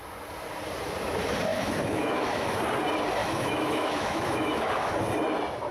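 Double-deck electric multiple unit passing close at speed: the noise builds as it approaches, peaks with rhythmic wheel clatter as the cars go by, then eases off. The sound cuts off suddenly near the end.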